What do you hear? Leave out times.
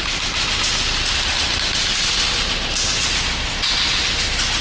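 Computer keyboard being typed on: irregular runs of key clicks over a steady low hum.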